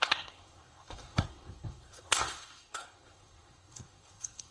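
Thin glass envelope of a small filament LED bulb being cracked and broken off with pliers: a string of sharp cracks and glassy clinks, the loudest about two seconds in, with fainter ticks of small pieces near the end.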